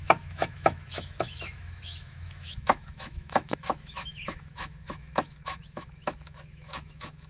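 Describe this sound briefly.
Large kitchen knife chopping onions on a wooden board.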